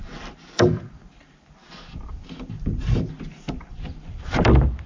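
Large plywood sheet being slid and shifted over a wooden roof deck, with scraping and knocking, and a heavy thud about four and a half seconds in as it is laid down flat.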